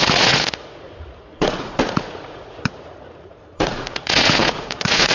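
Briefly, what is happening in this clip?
Rubro Hoax and Insomnia firework cakes firing.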